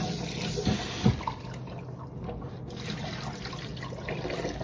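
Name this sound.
running water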